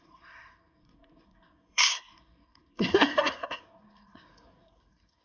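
Indian ringneck parakeets screeching: a short loud squawk about one and a half seconds in, then a longer, louder harsh screech a second later, with softer calls around them.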